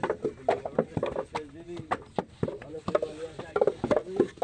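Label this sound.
brick moulding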